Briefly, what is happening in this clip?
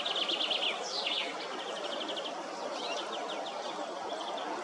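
Small songbirds calling over a steady rushing background.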